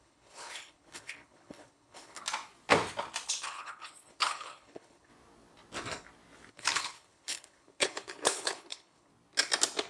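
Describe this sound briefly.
Plastic baby toys clattering and knocking as they are picked up and put away into a fabric storage basket and onto the floor, in irregular handling noises with short pauses between.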